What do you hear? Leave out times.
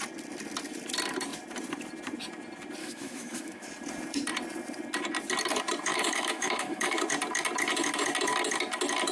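Hydraulic hose and metal fittings being handled and worked into place in a skid steer's engine bay: rubbing and scattered knocks.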